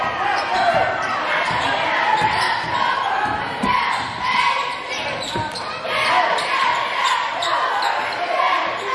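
Basketball being dribbled on a hardwood gym floor, a run of short bounces, under steady voices from players and spectators echoing in a large gym.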